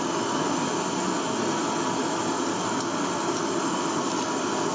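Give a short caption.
Street-food kitchen cooking noise: a steady, loud sizzle-like hiss with repeated metal knocks and clinks of utensils.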